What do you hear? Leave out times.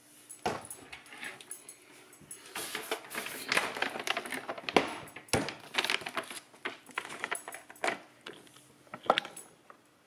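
A plastic dog-food bag being handled, crinkling and rustling, with scattered sharp clicks and rattles.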